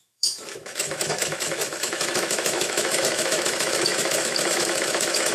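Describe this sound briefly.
Black household straight-stitch sewing machine: a few faint, slow ticks.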